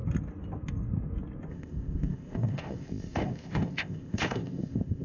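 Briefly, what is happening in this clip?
Glider seat harness being unbuckled and its straps pulled off.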